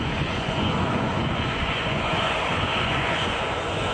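An Airbus A320's twin jet engines at takeoff power during the takeoff roll: a steady, loud rumble with a faint steady whine in it.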